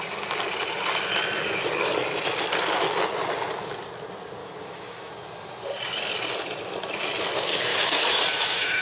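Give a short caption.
Electric motor and propeller of a Parkzone Corsair RC foam warbird buzzing past on low passes.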